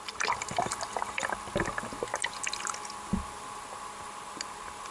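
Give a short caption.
Air bubbles gurgling and crackling underwater as a diver switches over onto a semi-closed rebreather.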